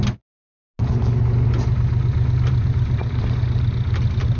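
Tractor engine running steadily with a low rumble. The sound cuts out completely for about half a second near the start, then returns unchanged.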